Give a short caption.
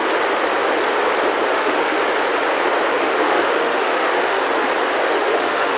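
Wide, shallow river flowing over stones and small riffles: a steady, even rush of water.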